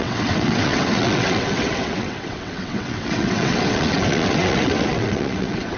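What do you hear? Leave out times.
Sea waves washing onto a rocky shore.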